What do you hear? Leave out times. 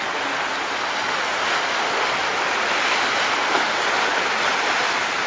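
Sea water rushing and splashing along a moving boat's hull and wake, a steady hiss that swells and eases at times.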